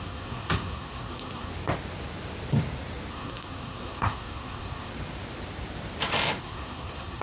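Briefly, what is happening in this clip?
Plastic K'nex rods snapping into a connector.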